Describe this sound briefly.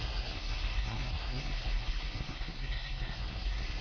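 Zastava Yugo 45's small four-cylinder engine running as the car drives over a rough dirt track, heard from inside the car, with uneven jolts and bumps.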